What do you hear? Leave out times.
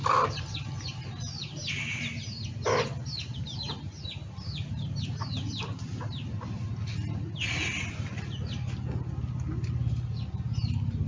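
Backyard chickens clucking and birds chirping.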